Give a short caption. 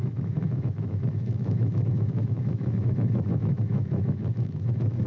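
Audio return from an AN/TPS-25 ground surveillance radar, heard through its loudspeaker: a continuous rough, rapidly fluctuating noise with most of its weight low.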